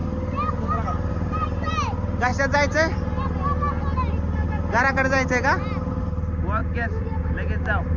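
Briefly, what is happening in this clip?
A boat engine running steadily with a low drone, with people talking over it.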